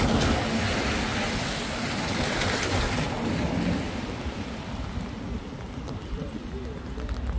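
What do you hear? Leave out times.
Wet-street traffic.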